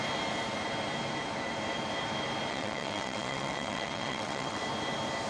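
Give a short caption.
Two diesel-electric locomotives, a G class and an 81 class, idling steadily at the head of a stationary grain train. The steady running hum holds several level tones throughout.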